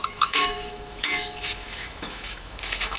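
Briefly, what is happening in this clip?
Hand tools on a small engine: a screwdriver prying, clicking and scraping against a steel shaft and its bearing, with small metal parts clinking and rattling and a few sharp knocks.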